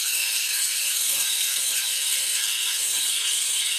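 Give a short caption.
Electric angle grinder grinding a steel knife blade: a steady, loud, harsh high-pitched hiss of the disc on the metal.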